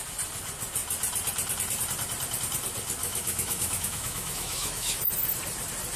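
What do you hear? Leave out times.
Motorcycle and tractor engines running and passing at close range.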